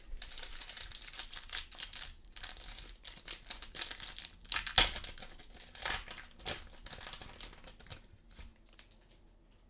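Foil trading-card pack being torn open and its wrapper crinkling as the cards are slid out, with one loud crackle about halfway through. The sound dies away near the end.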